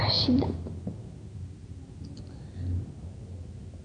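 A brief breathy, whispered vocal sound from a girl that falls in pitch, then near silence with a few faint clicks.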